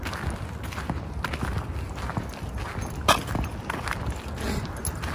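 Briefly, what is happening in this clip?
Footsteps crunching on a dirt and gravel clearing, irregular short steps.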